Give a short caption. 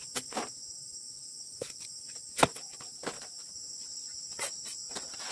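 Steady, high-pitched chorus of insects, with scattered sharp clicks and knocks over it.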